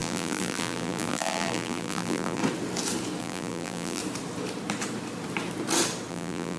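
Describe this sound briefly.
Fingers and fingernails picking and scratching at the packing tape on a cardboard shipping box: a run of light clicks and taps.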